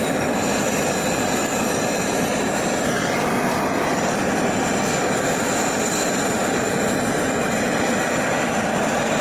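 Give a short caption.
Gas blowtorch running with a steady hiss as its flame singes the hair off raw cow legs.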